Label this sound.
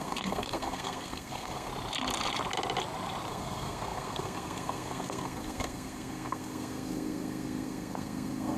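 boat motor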